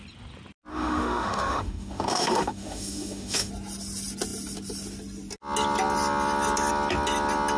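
Small electric water-dispenser pump running with a steady hum while it fills a metal pot. There is a clatter of the pot about two and a half seconds in. The hum cuts out briefly about five and a half seconds in and starts again.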